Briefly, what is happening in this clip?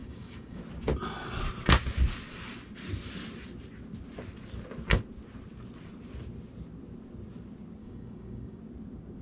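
Handling noises as a stiff upholstery cover is fitted over a car-seat foam cushion on a workbench: bursts of rustling material and a few sharp knocks.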